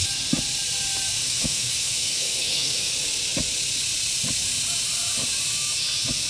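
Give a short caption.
Steady high-pitched hiss of an insect chorus, with a few soft knocks of a wooden planting stick jabbed into loose soil.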